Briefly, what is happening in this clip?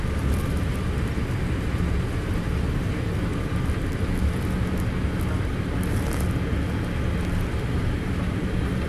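Jet airliner cabin noise on final approach: the engines and rushing air make a steady low drone with a faint hum through it.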